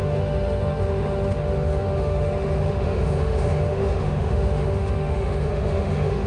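Transit bus cruising at freeway speed, heard inside the cabin: a steady, loud low rumble of engine and tyre noise with a constant droning hum over it.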